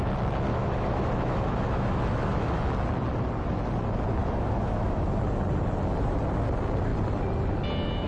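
Tandem paramotor's engine and propeller running steadily in flight, a loud even drone.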